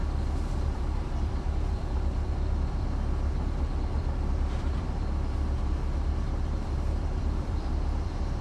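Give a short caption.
Caterpillar C13 ACERT inline-six diesel of a 2009 NABI 416.15 transit bus running at a steady pitch, heard from the rear seats inside the bus as a strong, even low drone.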